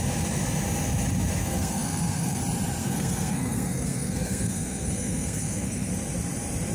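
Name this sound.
jet engine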